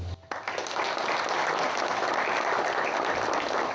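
An audience applauding, a dense, even patter of many hands clapping that starts about half a second in.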